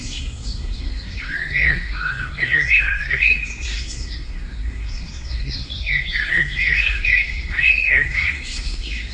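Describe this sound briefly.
Songbirds singing.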